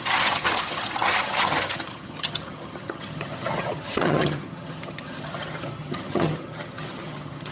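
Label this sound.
meat handling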